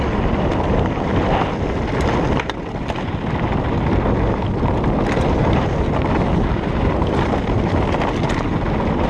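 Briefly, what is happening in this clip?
Kona Process 134 mountain bike riding down a dirt trail: wind rushing over the microphone, with tyre noise and the bike's rattles and clicks over rough ground.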